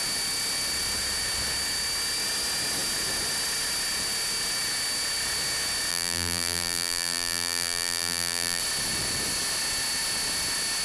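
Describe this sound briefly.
E-Sky Honey Bee King 3 RC helicopter's electric motor and rotors, heard at very close range from a camera mounted on the helicopter: a loud, steady high-pitched whine over a rushing noise. The pitch steps slightly up and down a few times.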